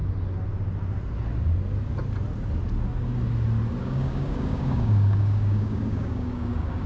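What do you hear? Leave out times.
City street traffic.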